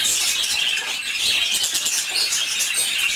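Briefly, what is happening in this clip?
Budgerigars chattering and warbling continuously: a dense, unbroken stream of fast chirps and squeaky notes.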